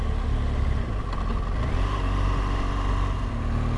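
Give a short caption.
BMW GS motorcycle engine running steadily under way, heard from on the bike.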